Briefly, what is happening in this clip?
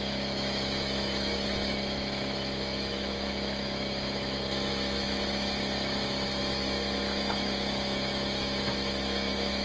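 Steady drone of a running motor at one constant pitch, with no tool cutting or striking.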